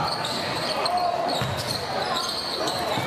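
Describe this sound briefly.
Spectators in a large school gymnasium talking over one another during a basketball game, with the ball bouncing on the hardwood court now and then.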